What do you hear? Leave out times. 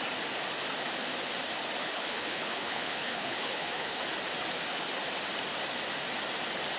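Water from a man-made rock waterfall falling steadily over several ledges into a shallow pool: a constant, even rush of splashing water.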